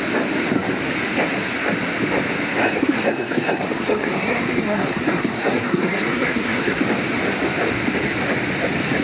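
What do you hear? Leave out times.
Steam-hauled passenger train heard from a carriage window.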